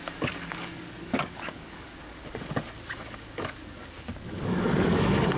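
A few light knocks and scuffs of shoes being stepped out of on a van's door step. Then the Hyundai Starex's sliding side door rolls shut with a rising rush and latches with a sharp click near the end.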